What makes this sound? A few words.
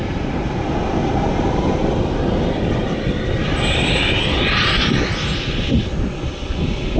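jet engine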